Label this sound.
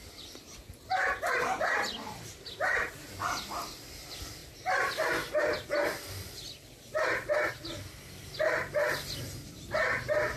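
dog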